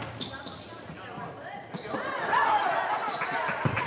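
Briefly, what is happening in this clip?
A basketball bouncing on a hardwood gym floor in a game, with shouting voices of players and onlookers, all echoing in a large hall.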